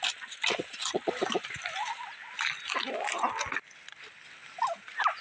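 A rooster making short, low, irregular clucking calls, mixed with scattered clicks and rustles.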